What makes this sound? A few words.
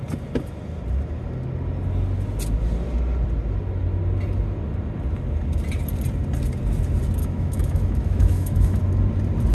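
car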